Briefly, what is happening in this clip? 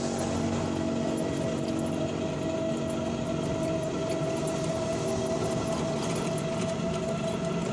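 Electric trike on the move: a steady whine from its motor over rattling from the body and road noise.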